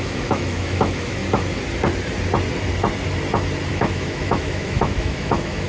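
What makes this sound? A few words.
metronome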